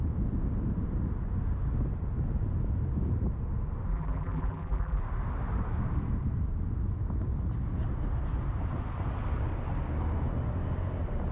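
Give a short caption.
Steady wind noise buffeting the microphone of a camera on a moving vehicle, with a low rumble of road and traffic noise.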